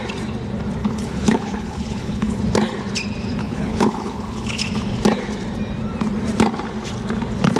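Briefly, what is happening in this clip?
Tennis rally.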